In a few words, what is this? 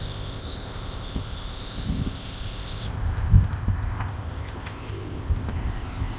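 spray can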